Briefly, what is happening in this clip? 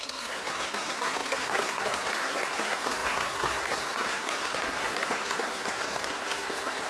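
Audience applause, many people clapping.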